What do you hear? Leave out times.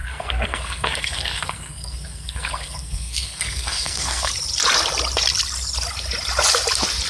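Hands groping and sloshing through shallow muddy water, with many small irregular splashes and trickles of water.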